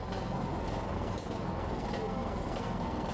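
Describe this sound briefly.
Craftsman LT1000 riding mower engine running steadily.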